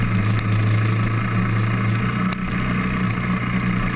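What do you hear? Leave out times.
KTM trail bike's engine running under throttle on a dirt track, close to the microphone.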